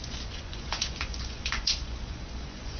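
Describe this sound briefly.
Clear slime full of small foam beads being stretched, folded and squeezed by hand, giving faint scattered crackles, pops and squishes.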